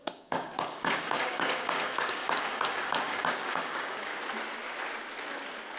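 Audience applauding, with one close pair of hands clapping loudly and steadily at about three to four claps a second over the first few seconds; the applause dies away near the end.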